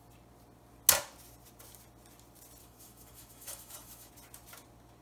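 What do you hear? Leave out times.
Hands shaping soft bread dough into balls, with faint rustling and light pats, over a low steady hum.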